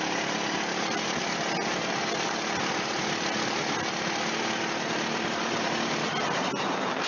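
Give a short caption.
Kart engine running at racing speed, heard from on board through a heavy rush of wind on the microphone, with a few louder gusts of wind noise.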